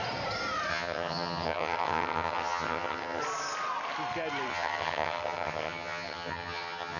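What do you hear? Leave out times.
Basketball bouncing on a hardwood gym floor amid indistinct shouting voices from players and spectators, echoing in a large gym.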